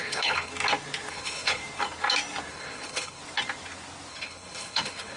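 Light metal clicks and taps of a steel gear selector fork and its shaft being worked into place against the selector drum in an aluminium motorcycle crankcase: a quick cluster at the start, then single clicks every half second to a second.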